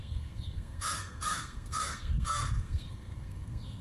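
A bird calling four times in quick succession, short harsh calls about half a second apart, with faint chirps of small birds around it.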